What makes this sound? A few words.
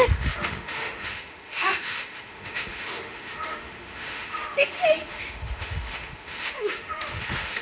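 dog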